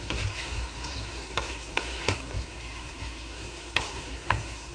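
Wooden spatula stirring fried potatoes and green beans in a nonstick wok, with scattered sharp taps of the spatula against the pan over a faint sizzle.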